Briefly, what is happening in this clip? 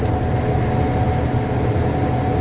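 Combine harvester running steadily under harvesting load, heard inside the cab while unloading grain on the go.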